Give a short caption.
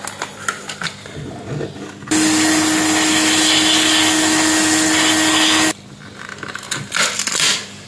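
Small plastic clicks and scrapes of a smartphone's back cover being pried loose by hand around its edge.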